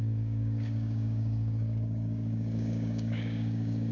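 1994 Nissan Sentra's 1.6-litre four-cylinder engine idling steadily, cold and only just started, now running smoothly.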